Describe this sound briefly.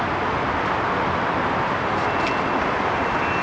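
Steady rumble and hiss of a distant passenger train with outdoor background noise.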